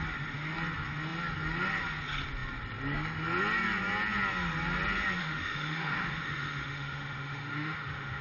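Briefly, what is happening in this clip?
Snowmobile engine running under way, its pitch rising and falling with the throttle.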